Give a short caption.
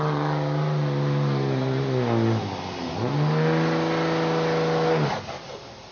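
A pulling truck's engine running hard at high, steady revs.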